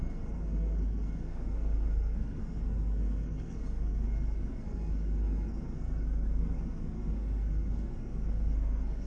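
Wind buffeting the microphone in uneven gusts on the open deck of the car ferry MS Chi-Cheemaun under way, over a steady hum from the ship's machinery.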